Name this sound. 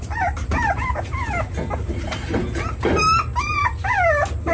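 puppy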